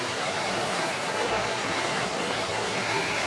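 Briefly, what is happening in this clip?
Steady mechanical running noise, a continuous rumble with faint steady hum tones in it.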